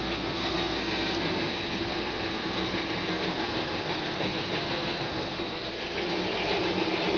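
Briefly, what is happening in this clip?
Lionel O-gauge model freight cars rolling over three-rail track with a steady rumble and clatter.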